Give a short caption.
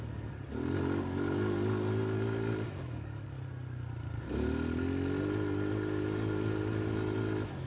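ATV engine running under throttle.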